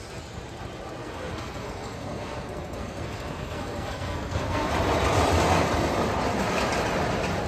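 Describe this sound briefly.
A Jet Star-model steel roller coaster car running on its steel track, its wheels rumbling and clattering as it swells and fades past.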